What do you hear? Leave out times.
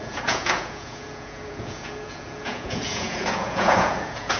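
Automatic plate changer of a Heidelberg Speedmaster XL 75 offset press at work: a series of sharp mechanical clunks and clicks at irregular intervals over a steady machine hum.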